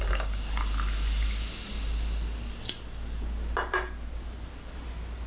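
A cup and tableware handled at a table: a soft hiss with faint ticks, a sharp click, then two clinks close together as the drink cup is set down beside the plate.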